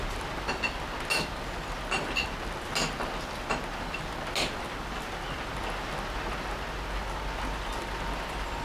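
Sharp metal clinks and taps, about eight of them over the first five seconds, from a hand tool working the toolpost of a Mk1 Edgwick metal lathe while the cutting tool is adjusted. A faint steady whine comes in near the end.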